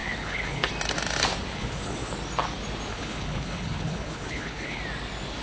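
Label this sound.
birds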